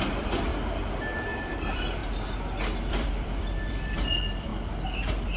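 Rhaetian Railway shunting tractor moving slowly away with a string of flat wagons: a steady low rumble, with several short high wheel squeals and a few sharp clicks from the wheels over the yard tracks.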